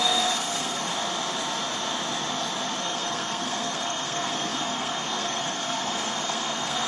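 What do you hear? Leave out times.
Large metal lathe turning a steel workpiece with the cutting tool in the cut.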